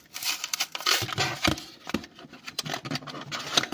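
Clear plastic blister being peeled off a cardboard toy-car card: irregular crackling and crinkling of the plastic and tearing of the card's paper, with scattered clicks and small knocks.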